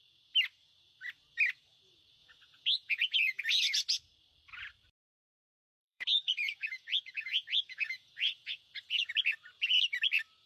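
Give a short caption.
Red-whiskered bulbuls giving rapid, harsh chattering "ché" calls, the aggressive challenge calls used to stir caged bulbuls into fighting form.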